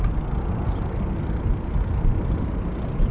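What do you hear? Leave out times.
Wind rumbling on the microphone and tyre noise from a bicycle moving along a paved path.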